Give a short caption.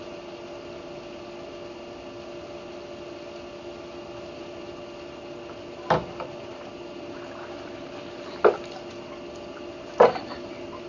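Water sloshing under a steady two-note hum while a long pool-cleaning pole is worked through an above-ground pool.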